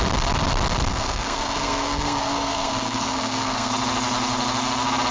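Motors and propellers of a homemade drone buzzing steadily in flight, picked up by the camera on board; a steady hum settles in about a second in.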